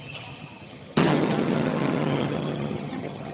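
A single loud bang of a police tear gas canister going off about half a second in, followed by a noisy tail that dies away over the next couple of seconds.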